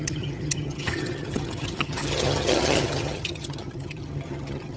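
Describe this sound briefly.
Round vinyl sticker and its paper backing handled and picked at by fingers, giving scattered small clicks, crackles and scrapes, with a few longer rustles as the backing is worked loose. A steady low rumble runs underneath.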